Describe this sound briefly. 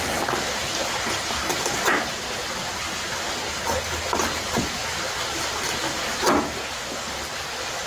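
Kitchen work sounds: scattered sharp clicks and clacks of utensils and cookware over a steady hiss.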